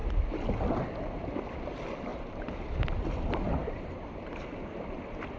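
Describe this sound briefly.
Whitewater kayak moving through river rapids: water rushing and splashing around the hull.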